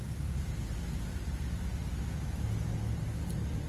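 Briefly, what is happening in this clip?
A steady low rumble, with a faint steady high hiss above it.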